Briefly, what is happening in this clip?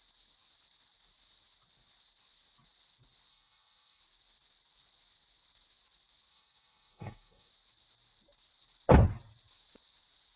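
Steady high-pitched hiss of a phone recording streamed through TrackView, with no voices.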